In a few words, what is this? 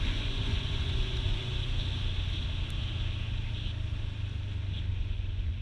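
motorcycle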